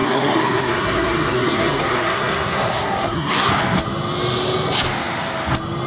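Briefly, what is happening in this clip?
Miele S228i cylinder vacuum cleaner (1100–1200 W) switched on: the motor starts suddenly and spins up to a steady whine over a rush of air, not very noisy but not ultra quiet.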